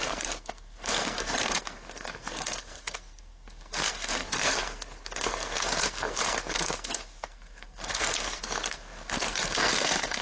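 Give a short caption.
Plastic snack bag of Calbee Sapporo Potato crinkling in the hands as it is picked up and turned over, in irregular spurts with short pauses.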